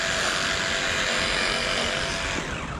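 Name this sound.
hair clippers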